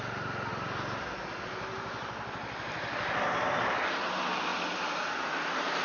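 Motorcycle running at low speed: a low engine hum under a steady rushing noise on the rider's microphone, which swells about three and a half seconds in and again near the end.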